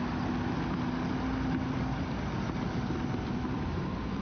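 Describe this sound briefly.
Farm tractors' diesel engines running as a Case IH Magnum and John Deere tractors pull out of the machine shed and past close by, swelling a little as one passes.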